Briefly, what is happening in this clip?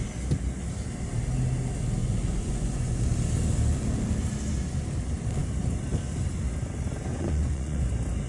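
Car engine and tyre noise heard from inside the cabin while driving slowly along a town street: a steady low hum and rumble.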